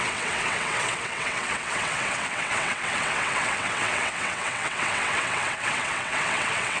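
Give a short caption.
Heavy rain falling steadily, an even, unbroken hiss of a downpour.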